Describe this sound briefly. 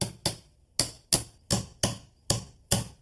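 Hammer driving nails through wooden filler strips into a subfloor.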